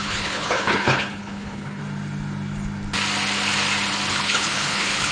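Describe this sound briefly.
Grey duiker meat sizzling in oil in a cast-iron frying pan.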